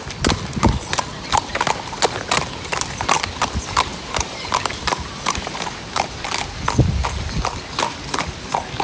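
A horse's hooves clip-clopping on wet asphalt as it is led at a walk, in an even rhythm of about three or four hoofbeats a second. Two short low rumbles come in, about half a second in and again around six and a half seconds in.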